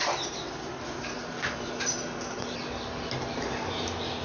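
Thick tamarind chutney boiling in a pan, with scattered soft pops and clicks over a faint steady hiss, and a faint steady hum in the second half.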